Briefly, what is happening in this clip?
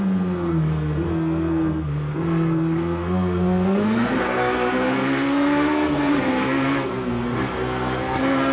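Race car engine heard from inside the cockpit under hard driving, loud throughout. Its revs climb and drop several times.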